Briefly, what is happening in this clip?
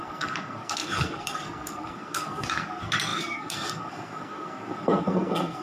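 A spatula scraping and tapping against a small bowl of cream.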